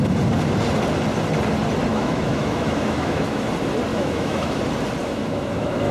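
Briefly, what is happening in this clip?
Passenger boat's engine running with churning water and wind noise, heard from on board.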